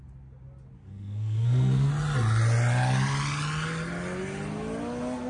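A car accelerating hard past, its engine revs climbing. A quick upshift drops the note about two seconds in, then the revs climb again as it pulls away and fade.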